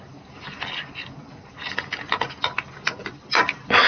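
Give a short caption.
Hands opening small cosmetic packaging.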